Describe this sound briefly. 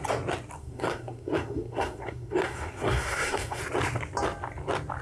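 A person biting and chewing crunchy raw vegetables, cucumber and lettuce among them: a steady run of crisp crunches.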